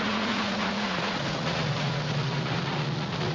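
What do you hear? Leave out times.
2007 Yamaha FZ6n's 600 cc inline-four, fitted with a Leo Vince exhaust, running under load on track, heard under heavy wind rush on the bike-mounted camera.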